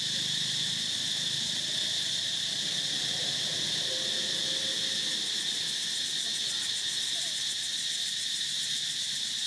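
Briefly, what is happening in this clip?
Steady, unbroken chorus of insects: a dense high-pitched drone that holds level throughout.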